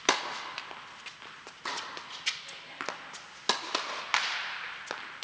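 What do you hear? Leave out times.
Tennis balls struck by racquets and bouncing on an indoor hard court.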